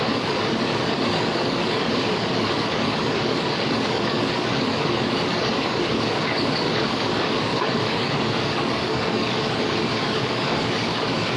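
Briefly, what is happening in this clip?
Heidelberg offset printing press running steadily, a dense, even mechanical noise that holds unchanged throughout.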